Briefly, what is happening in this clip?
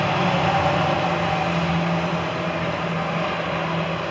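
A pack of Ministox stock cars racing past, several small engines running hard at once.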